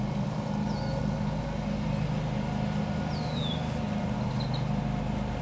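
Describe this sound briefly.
Yellow warbler and other songbirds calling.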